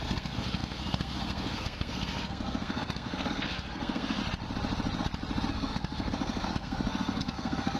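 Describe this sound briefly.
Homemade circular saw bench driven by belt from a single-cylinder stationary diesel engine, its large blade ripping a teak log lengthwise. The engine's rapid, steady chugging runs under the hiss of the blade cutting through the wood.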